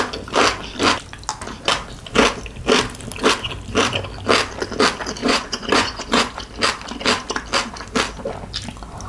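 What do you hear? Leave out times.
Close-miked crunchy chewing of ponytail radish kimchi.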